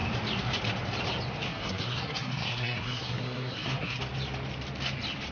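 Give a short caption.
A flock of sparrows chirping constantly, many short overlapping chirps, over a low steady hum.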